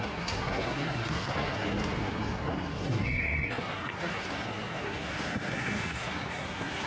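Ice hockey play heard from close behind the net: a steady rush of skates on ice and rink noise, with scattered sharp clicks of sticks and puck. A brief high tone sounds a little past two and a half seconds in, and the background noise changes abruptly about three and a half seconds in.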